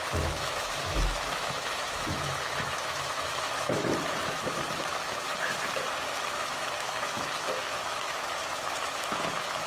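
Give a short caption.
Turkey berries, onion and tomato sizzling steadily as they sauté in an earthen clay pot, with a spatula stirring and scraping against the pot.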